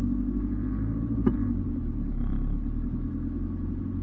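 Off-road 4x4's engine running steadily, with one sharp knock about one and a half seconds in.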